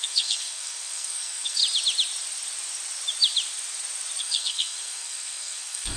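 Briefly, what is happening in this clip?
Outdoor field ambience.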